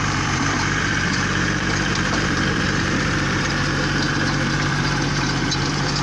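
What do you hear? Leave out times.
Iseki compact tractor's diesel engine running steadily while it drives a rear separation rotary tiller through stony soil.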